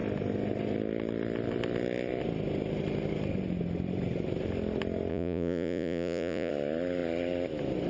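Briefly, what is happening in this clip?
Dirt bike engine heard from on board, running throughout and revving up and down again and again as the bike rides a dirt trail.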